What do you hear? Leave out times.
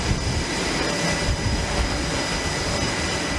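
Steady aircraft carrier flight-deck noise: wind and running jet engines, with a low rumble.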